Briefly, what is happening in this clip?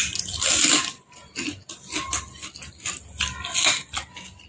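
Wet eating sounds: fingers squelching and clicking through rice soaked in chicken and egg gravy, and sticky mouth smacks, in irregular short bursts with a few louder ones.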